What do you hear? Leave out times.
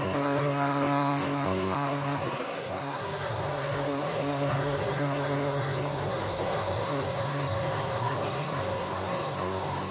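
Electric buffing-wheel motor running steadily while a sword's steel blade and guard are polished against the wheel.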